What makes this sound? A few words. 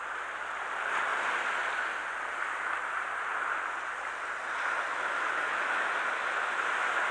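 surf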